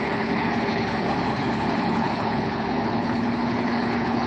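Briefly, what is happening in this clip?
Heavy diesel engines of an RK off-highway dump truck and a loaded Scania semi-truck running steadily under load as the dump truck tows the Scania out of mud, with the engine note shifting slightly in pitch.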